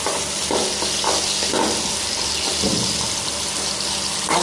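Potato pieces frying in hot oil in a pan, a steady sizzle, with a few short knocks of a steel spoon stirring them.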